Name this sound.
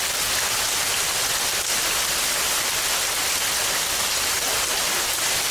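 rain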